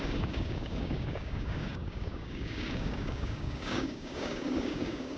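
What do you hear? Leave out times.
Wind rushing over the microphone of a camera worn by a snowboarder riding downhill, mixed with the board sliding and scraping over the snow.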